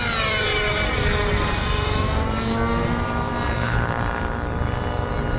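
Nitro-engined RC helicopter flying aerobatics, its engine and rotors whining in a stack of tones. The pitch falls over the first couple of seconds and rises again about four seconds in as the helicopter manoeuvres.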